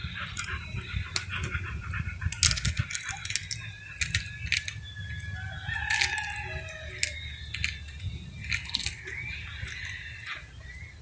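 Capuchin monkey cracking and picking the shell off a hard-boiled egg: faint, scattered crackles and clicks of eggshell. A faint pitched animal call comes in the background about five and a half seconds in.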